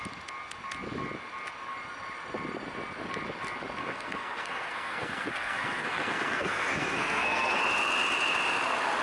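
CSR Mitsubishi electric multiple unit approaching, its running noise over the rails growing steadily louder as it nears. From about two-thirds of the way in, a high whine rises and then holds as the train draws close.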